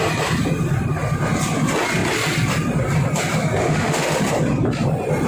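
Diesel commuter railcar running along the line, heard from inside at an open window. A steady engine drone sits under the irregular rattle and clatter of the wheels and carriage.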